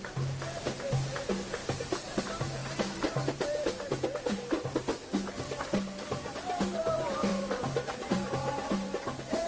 Morocco: ourika valley/ Ourika Tal: waterfall and drums/ Wasserfall und Trommeln